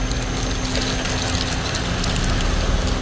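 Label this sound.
traffic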